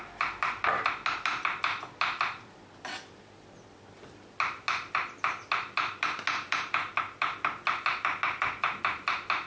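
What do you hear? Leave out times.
Kitchen knife chopping soft roasted, peeled eggplant on a wooden cutting board.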